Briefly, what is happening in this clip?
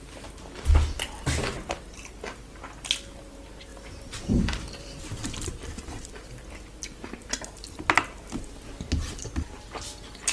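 Close-miked chewing and wet mouth sounds of a person eating mutton kacchi biryani by hand, with clicks of fingers scooping rice on a metal plate and a few dull thumps.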